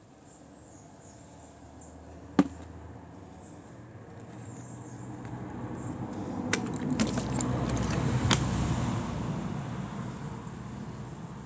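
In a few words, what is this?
vehicle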